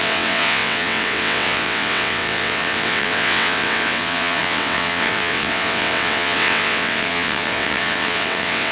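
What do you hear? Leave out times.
Hydraulic cardboard baler running: a steady machine hum from its motor and hydraulic pump over an even mechanical noise.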